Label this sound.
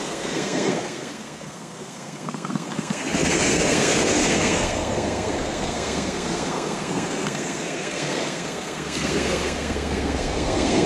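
ocean waves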